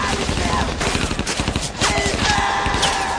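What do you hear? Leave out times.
Film battle soundtrack.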